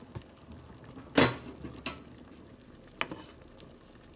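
A few sharp clinks and knocks of kitchenware against a stainless steel soup pot, the loudest about one and a half seconds in.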